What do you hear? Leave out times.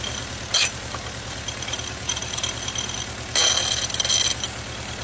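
Running vehicle engine with an axe blade striking and scraping a spinning pulley under the hood: sharp metal-on-metal clangs that ring.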